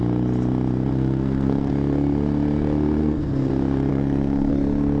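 Benelli TNT 300's parallel-twin engine, fitted with an SC Project aftermarket exhaust, running steadily at road speed on the last of its fuel, jerking as it runs dry. The note dips briefly at the start and again about three seconds in.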